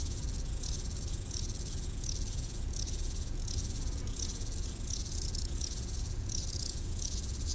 Le Bourget-du-Lac, France - insectes du talus
Route du relais télévision du Mont du Chat à 1500m d'altitude les stridulations des criquets sur le talus et les bruits lointains de la vallée en arrière plan.